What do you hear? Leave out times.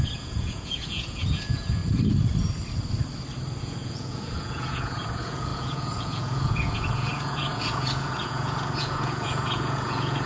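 Small birds chirping and calling on and off in a rural pasture.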